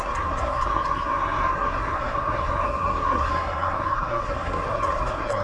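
Electric bike under way: wind rushing over the microphone and a steady whine from the motor, held at one pitch.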